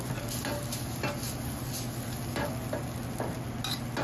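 Metal utensil stirring noodles and cabbage in a steel wok over a gas burner: scattered sharp clinks of the utensil against the pan, about five in all, over a steady hiss.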